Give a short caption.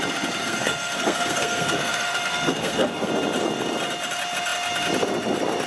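A utility service truck's machinery running with a continuous mechanical rush.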